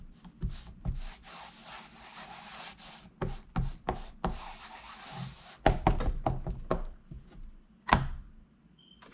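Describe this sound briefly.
Paper-crafting handling on a tabletop: an inked piece pressed and rubbed down onto watercolor paper.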